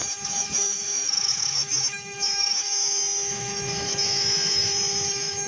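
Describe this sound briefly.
The spindle of a mini CNC engraving machine whines steadily while a fine engraving bit cuts a metal plate, with a scratchy cutting hiss that rises and falls as the tool moves.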